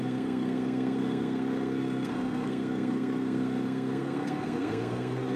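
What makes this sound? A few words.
motorcycle engine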